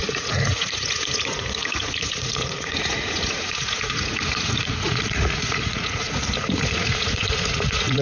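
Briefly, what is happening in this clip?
Sliced onions, red chillies and seeds frying in hot oil in an aluminium pressure-cooker pot over a wood fire.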